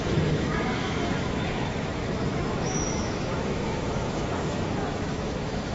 Ascolto il tuo cuore, città. I listen to your heart, city. Several chapters **SCROLL DOWN FOR ALL RECORDINGS** - Wednesday evening with birds and swallows in the time of COVID19 Soundscape
"Wednesday evening with birds and swallows in the time of COVID19" Soundscape
Chapter LXXXIX of Ascolto il tuo cuore, città, I listen to your heart, city.
Wednesday, May 27th 2020. Fixed position on an internal terrace at San Salvario district Turin, seventy-eight days after (but day twenty-four of Phase II and day eleven of Phase IIB and day five of Phase IIC) of emergency disposition due to the epidemic of COVID19.
Start at 8:05 p.m. end at 8:52 p.m. duration of recording 46’38”
Torino, Piemonte, Italia, 27 May 2020, 20:05